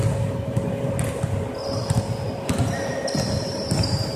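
Basketballs bouncing on a hardwood court, a few separate irregular thuds that ring in a large hall.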